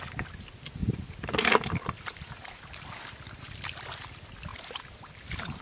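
Hands and bare feet splashing and sloshing in shallow muddy water, with one louder splash about one and a half seconds in.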